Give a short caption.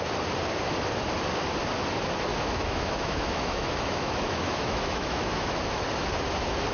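Steady rush of a fast, muddy river in flood, swollen by torrential rain.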